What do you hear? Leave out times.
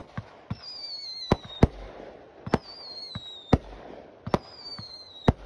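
Aerial fireworks going off in quick succession.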